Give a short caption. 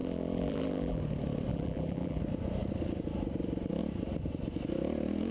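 Dirt bike engine revving up and down again and again as it is ridden along a rough dirt trail, with rattle and scrape from the bike underneath.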